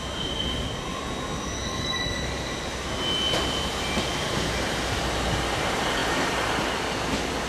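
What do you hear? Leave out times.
Wheels of a Northern diesel multiple unit squealing on the curved track and pointwork as it runs in slowly, a series of high squeals at several pitches over a low engine rumble.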